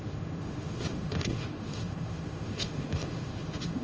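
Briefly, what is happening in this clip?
Stiff paper flash cards being flicked one at a time from the front of a stack to the back.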